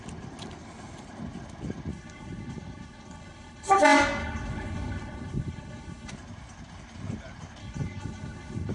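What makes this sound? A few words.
diesel railcar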